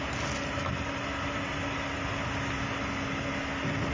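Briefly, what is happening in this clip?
Steady background hum with a constant low tone, like a fan or machine running.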